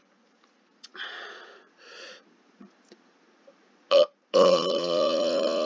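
A man's deliberate, long burp on command after swallowing water. Two short breathy sounds and a sharp click come first; then, about four and a half seconds in, a loud, steady belch with a clear pitch starts and holds.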